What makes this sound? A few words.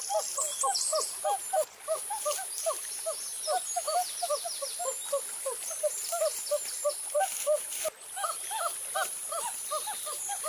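birds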